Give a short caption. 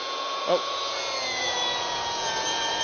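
Milwaukee M18 Fuel cordless track saw ripping 3/4-inch BCX plywood along its track: a steady high motor whine with cutting noise, dipping slightly under load. It is the saw's first pass on a new track, which also trims the track's splinter strip to the blade.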